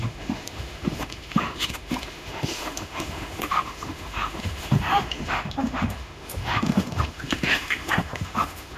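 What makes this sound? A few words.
dog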